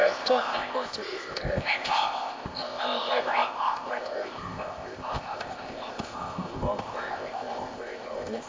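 Basketball bounced on a hardwood court floor by a player at the free-throw line, part of his routine before the shot, with faint voices in the arena behind.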